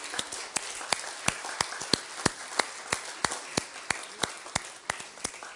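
Congregation applauding: many separate hand claps over a general patter, dying away near the end.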